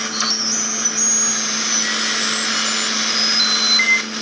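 Receiver audio from a homebuilt Semar 40 m SSB transceiver played through a loudspeaker while it is tuned up the band: a steady hiss of band noise over a low hum, with short whistling tones at different pitches as the tuning passes signals.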